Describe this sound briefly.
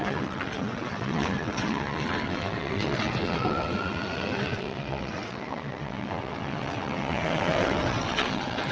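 Light road traffic.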